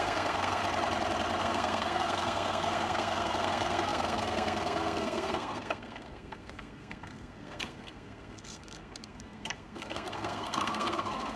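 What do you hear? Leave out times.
Electric sewing machine stitching a seam through cotton fabric layers, run in short bursts.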